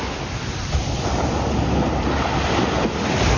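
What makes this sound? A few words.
ocean waves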